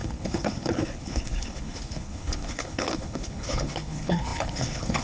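Small cardboard and plastic product boxes being handled and set down on tarmac, giving a few sharp light taps and knocks: about half a second in, around two and a half seconds in, and just after three and a half seconds in.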